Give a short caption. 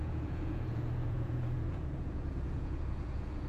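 Delivery truck's engine running steadily while the truck drives, heard from inside the cab with road noise; the low engine note rises and falls as the truck changes speed.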